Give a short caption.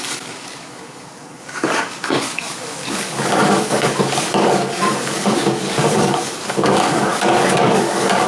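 Wet microfiber cloth rubbed over a metal wire-mesh fan guard.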